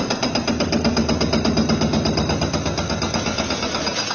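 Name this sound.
hydraulic breaker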